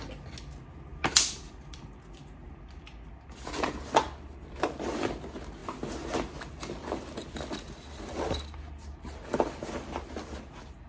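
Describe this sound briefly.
A fabric backpack being handled and opened.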